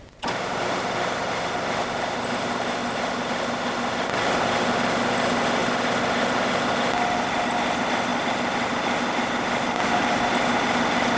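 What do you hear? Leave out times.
Drill press motor running steadily while a cutter in its chuck skims the edge of an aluminium plate held in a vise.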